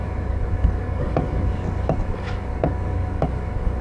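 Five sharp ticks at uneven intervals, roughly one every second or less, over a steady low hum.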